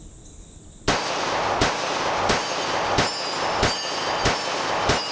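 Nighthawk Custom Fire Hawk .45 ACP 1911 pistol with a single-port compensator fired eight times in a steady string, about one and a half shots a second, starting about half a second in. Each loud shot is followed by a short metallic ring.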